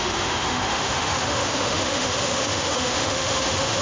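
Frozen mixed vegetables sizzling in a skillet on the stove, a steady hiss.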